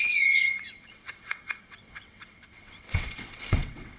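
A man laughing hard: a high squeal of laughter that falls in pitch, then faint wheezy clicks, and two louder gasps of laughter near the end.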